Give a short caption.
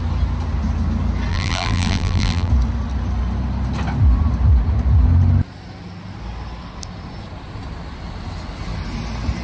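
Modified cars pulling away across a parking lot, among them a lowered Nissan pickup and a red Honda Civic hatchback, their engines and exhausts giving a low rumble.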